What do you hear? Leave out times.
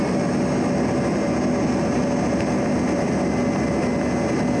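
Steady cabin noise inside a Bombardier CRJ-200 regional jet descending on approach: the rush of airflow and the hum of its two rear-mounted General Electric CF34 turbofans, with a few steady tones running through it.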